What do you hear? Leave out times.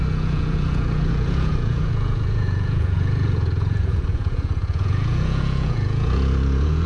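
TVS Apache motorcycle's single-cylinder engine running under load as it climbs a steep, rough dirt track.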